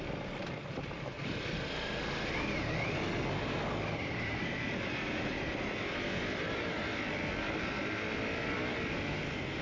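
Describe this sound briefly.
Ducati DesertX twin-cylinder engine running under way on an off-road ride, with dense wind and riding noise over the camera microphone.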